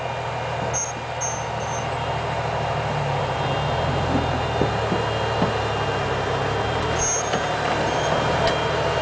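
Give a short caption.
Off-road 4x4's engine running at low revs as it crawls over boulders, its note rising and falling a little.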